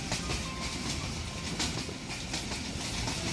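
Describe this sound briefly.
Pakistan Railways passenger train, the Allama Iqbal Express, running along the line, heard from on board: a steady heavy rumble with constant rattling and clicking from the wheels and carriage.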